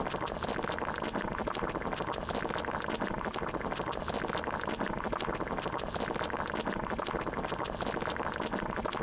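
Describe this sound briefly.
Water boiling in a pot, a steady, continuous bubbling with no change over the whole stretch.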